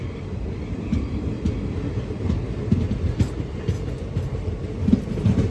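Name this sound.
train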